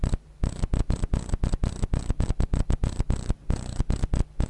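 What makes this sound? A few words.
audio interference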